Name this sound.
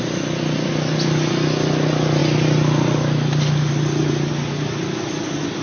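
motor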